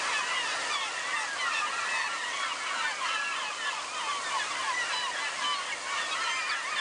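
A large flock of gulls calling without a break, many short cries overlapping, over the steady rush of a stream's rapids.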